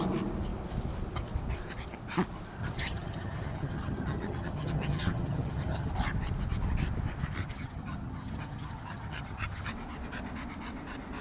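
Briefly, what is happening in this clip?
An American Staffordshire terrier and a pit bull puppy play-fighting: dog noises and scuffling, with scattered short sharp clicks throughout.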